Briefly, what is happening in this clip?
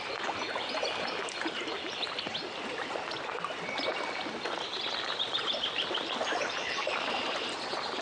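Lake water lapping at the shore with many small splashes and drips, and birds chirping.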